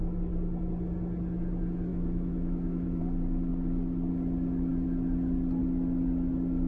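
Ambient drone of several low held tones over a steady rumbling noise bed, the middle tone swelling slightly partway through.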